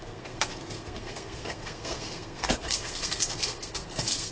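A cardboard trading card hobby box being opened by hand: a few sharp knocks and taps of the box and lid, then a run of crackling and rustling of the packaging inside near the end.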